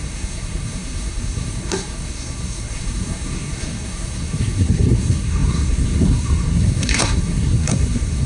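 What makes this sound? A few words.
water splashing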